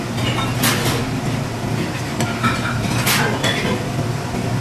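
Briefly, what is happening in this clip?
Metal chopsticks clinking against the charcoal grill grate and small ceramic and metal side dishes: a few sharp clinks, over a steady low hum.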